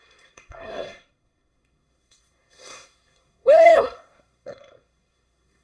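A loud, pitched human burp about three and a half seconds in, rising and then falling in pitch, after a drink through a straw. Softer breathy sounds come before it.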